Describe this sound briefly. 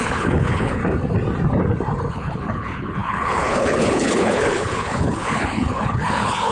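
Road traffic passing: cars and motorbikes driving by on the road, with wind on the microphone.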